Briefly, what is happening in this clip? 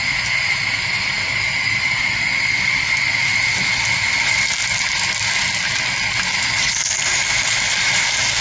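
A metal spoon stirring thick oat-flake and banana batter in a bowl: wet scraping and clicks against the bowl.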